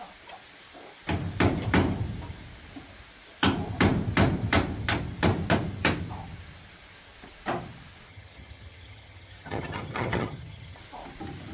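Hammer blows on bamboo, struck in bursts: three strikes, then a quick run of about eight, a single blow, and a few softer strikes near the end.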